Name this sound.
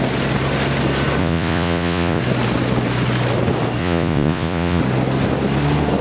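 wind noise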